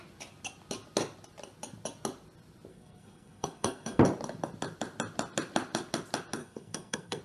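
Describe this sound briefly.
A utensil beaten quickly by hand against a glass bowl, mixing a cake batter.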